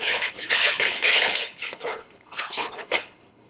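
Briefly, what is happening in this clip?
Bad-tempered dog barking in irregular bursts.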